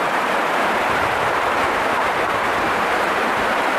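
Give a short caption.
River water rushing over rocks and small rapids, a steady noise.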